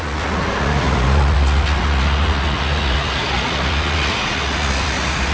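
A motor vehicle passing close by on the road: a low engine hum with tyre and road noise that swells about a second in and then slowly fades.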